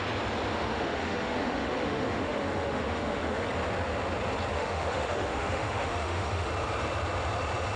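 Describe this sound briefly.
Airliner jet engines: an Airbus A321 taxiing close by and an Embraer E-170 powering up for its takeoff roll.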